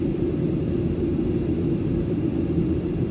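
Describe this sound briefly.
Steady, low cabin noise of a Boeing 737-900ER in flight, heard inside the cabin: the drone of its CFM56-7B engines and the rush of air past the fuselage.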